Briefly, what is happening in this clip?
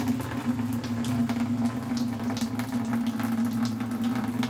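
Water from a garden hose running through a guttering downpipe and splashing into an empty plastic water butt. A steady low hum sits under the splashing.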